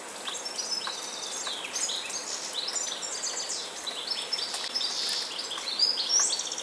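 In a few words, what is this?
goldfinch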